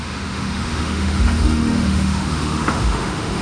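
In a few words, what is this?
vehicle engine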